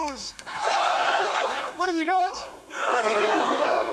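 Loud shouting call and response: a man's quick yelled calls, each answered by a long rising-and-falling yell from a studio audience, twice.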